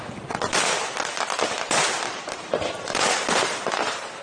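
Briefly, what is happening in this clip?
Aerial firework shells bursting in a continuous barrage.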